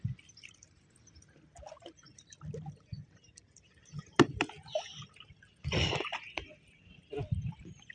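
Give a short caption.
Water splashing and dripping in short, scattered bursts as hands gather and lift a wet seine net in shallow river water, with birds chirping faintly.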